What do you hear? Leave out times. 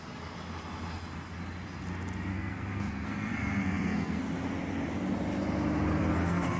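Road traffic: a vehicle passes.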